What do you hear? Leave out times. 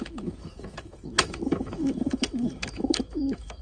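Pigeons cooing in two low, throbbing runs, with several sharp clicks from the metal latch and frame of a woven pigeon transport basket being shut.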